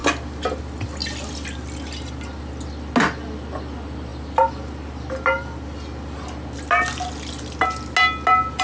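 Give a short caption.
A spoon scraping and knocking against a frying pan as fried onion and tomato sauce is emptied into a pot of fava beans and potatoes.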